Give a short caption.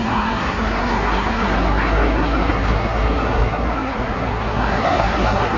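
City street traffic.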